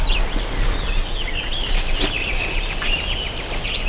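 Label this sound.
turkey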